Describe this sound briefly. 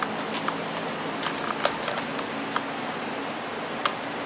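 Scattered small sharp clicks and taps as a plastic speed sensor on the wiring harness is handled and pushed into its hole in a BMW ZF5HP24 automatic transmission, over a steady hiss.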